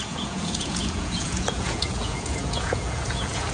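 Chickens clucking faintly in the background over a steady low outdoor rumble.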